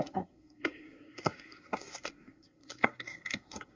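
Trading cards and small plastic card bags being handled: a quiet, irregular string of light clicks and crinkles, about a dozen short taps over the four seconds.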